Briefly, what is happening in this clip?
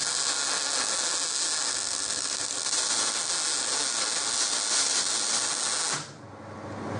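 Electric arc welder laying a tack weld.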